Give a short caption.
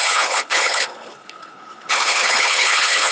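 Parting tool cutting into a spinning wooden blank on a wood lathe, taking down the tail end: a continuous scraping hiss in long passes.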